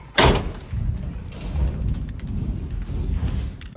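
A door bangs shut once, about half a second in, followed by low, muffled movement noise.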